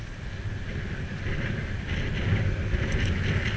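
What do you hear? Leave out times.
Wind rumbling over a GoPro's microphone and tyre noise from a bicycle riding on a tarmac road, building gradually louder as the speed rises, with occasional sharp clicks and knocks.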